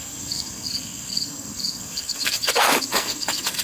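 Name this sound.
cricket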